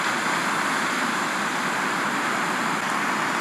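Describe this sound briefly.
Steady roar of breaking surf, an even rushing noise of waves in the shallows.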